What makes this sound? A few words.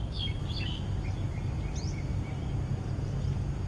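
bird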